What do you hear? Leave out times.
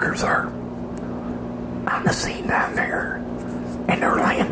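A man whispering in three short phrases, over a steady low hum.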